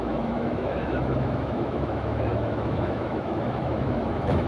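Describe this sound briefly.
Cabin noise on the upper deck of a moving double-decker bus.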